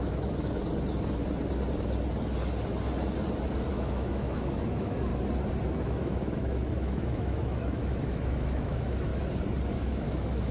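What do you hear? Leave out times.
AH-64 Apache attack helicopter flying low overhead, loud and steady, with the rapid rhythmic beat of its rotor blades.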